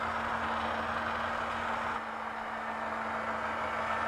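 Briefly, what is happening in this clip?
Hamilton Beach food processor motor running steadily with a constant hum, its blade puréeing beans, cauliflower and tahini into hummus.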